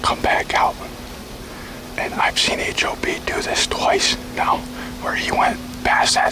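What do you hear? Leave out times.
A man whispering in short phrases close to the microphone.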